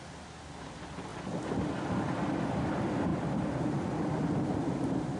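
Heavy rain falling steadily, with a long deep roll of thunder that builds about half a second in, stays loud through the middle and eases off near the end.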